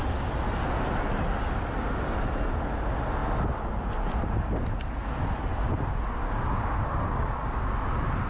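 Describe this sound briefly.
City street traffic, with cars and a double-decker bus running along the road, heard from a moving bicycle, over a steady low rumble.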